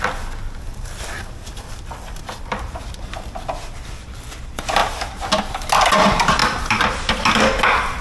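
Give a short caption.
Handling noise from a foam insulation sleeve and plastic water-line tubing being worked by hand: scattered light clicks and rubbing.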